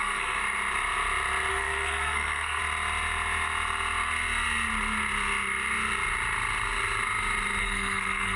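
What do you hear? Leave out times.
BMW R 1200 GS boxer twin engine running while the bike is ridden through bends, its pitch rising and falling again and again with the throttle, under a steady rush of wind noise.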